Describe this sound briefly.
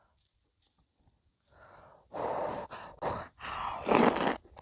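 Close-miked eating of budae jjigae: ham and glass noodles pulled into the mouth in several loud slurps, with chewing and small wet mouth clicks between them.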